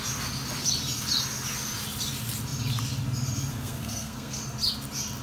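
Puddle of water fizzing and ticking with small air bubbles as it soaks into crumbled dry soil, with short high chirp-like pops scattered through. A steady low hum runs underneath.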